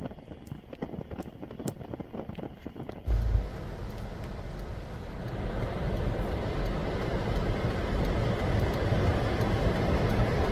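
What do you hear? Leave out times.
A gas fire pit burning over fire glass, with light irregular ticks and crackles.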